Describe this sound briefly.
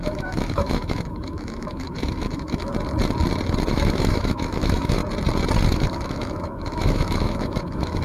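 Wind rumbling on the microphone of a camera carried on a moving bicycle, mixed with rolling noise. The noise swells and fades unevenly, and a faint steady whine sits underneath.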